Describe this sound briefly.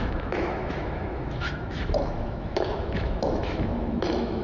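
Table tennis rally against a chopper.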